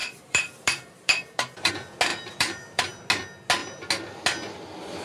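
Blacksmith's hammer striking red-hot iron on an anvil, about fourteen ringing metallic blows at roughly three a second. The blows stop near the end, leaving a steady rushing noise.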